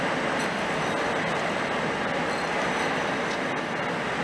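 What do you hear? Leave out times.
Shrink-wrap packaging machinery running: the infeed conveyor and film side-sealer clatter with frequent sharp clicks and knocks.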